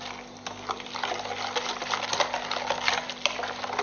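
Silicone whisk beating a thin milky custard mixture in a glass bowl: rapid, quick ticks of the wires against the glass with the liquid sloshing.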